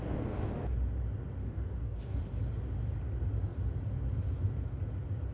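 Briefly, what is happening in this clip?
Amtrak passenger train running, heard from inside a car as a steady rumble and rattle.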